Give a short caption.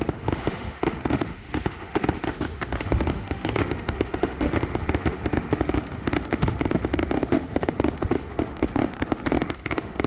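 Fireworks display: aerial shells launching and bursting in a rapid, nearly unbroken run of bangs.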